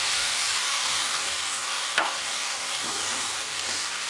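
Onion-tomato masala sizzling in a hot non-stick karai while a wooden spatula stirs it, with one sharp scrape of the spatula against the pan about two seconds in.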